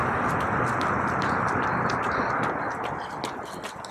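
Running footsteps on asphalt, a steady rhythm of about three shoe strikes a second, over a steady rushing noise that fades toward the end.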